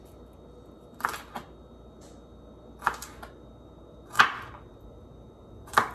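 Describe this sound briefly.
Chef's knife chopping garlic cloves on a plastic cutting board.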